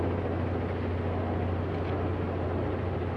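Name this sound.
engine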